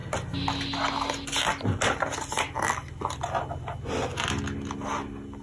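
Paper rustling and crinkling as a magazine-style photobook is handled, opened and its pages turned: a scatter of soft, irregular rustles and taps.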